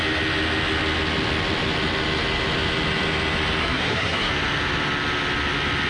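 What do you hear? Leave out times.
Propeller engines running steadily in flight, a constant motor hum with several held tones.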